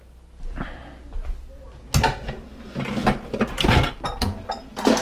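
A kitchen knife cutting through raw chicken onto a cutting board, with irregular knocks and clatter as the blade is pushed hard through the meat. The knife is too dull to cut it easily.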